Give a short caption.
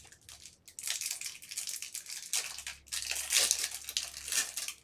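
Trading-card packaging being torn open and crinkled by hand.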